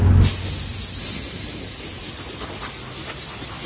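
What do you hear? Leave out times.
Compressed air hissing steadily from a blow gun, cleaning a dusty pleated cabin air filter.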